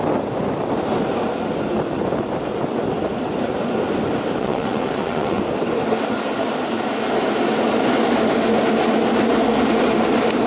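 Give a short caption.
Steam-hauled passenger train running through a tunnel, heard from the carriage window: a steady rushing rumble of wheels and air.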